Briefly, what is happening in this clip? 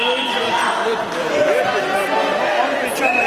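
Indistinct chatter of many voices echoing in a large sports hall, with no single clear speaker.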